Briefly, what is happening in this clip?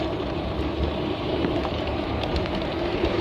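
Garden-railway model train running along the track: a steady rumble of its motor and wheels on the rails, with a few light clicks.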